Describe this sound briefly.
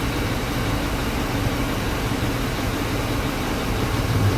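2005 Honda Odyssey's 3.5-litre V6 idling steadily under a constant hiss. The engine has a confirmed blown head gasket.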